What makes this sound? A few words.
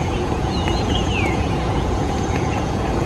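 birds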